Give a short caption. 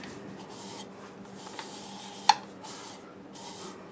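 Folded paper towel wiping finish onto the outside of a turned cherry bowl: a run of short, hissy rubbing strokes.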